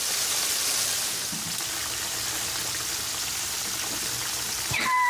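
Battered tilapia pieces deep-frying in hot oil in an electric skillet, sizzling steadily with a rain-like crackle, loudest in the first second. Near the end comes a click and a brief steady high tone.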